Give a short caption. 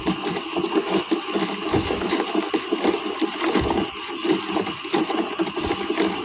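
A spoon stirring quickly in a plastic cup, a rapid run of light clicks and scrapes, dissolving sodium metabisulfite (SMB) in warm water.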